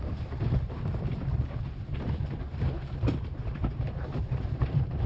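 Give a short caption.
Fishing-tackle trolley wheels rolling over a gravel track, a continuous low rumble with scattered clicks and rattles, picked up through a camera mounted on the trolley itself.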